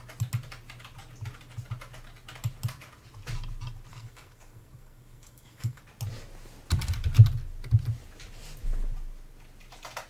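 Scattered light clicks and taps of hands working at a desk, with a denser run of louder clicks about six and a half to seven and a half seconds in.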